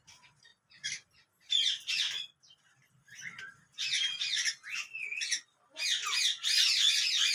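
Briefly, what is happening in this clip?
Alexandrine parakeets squawking in long runs of harsh, rapid calls.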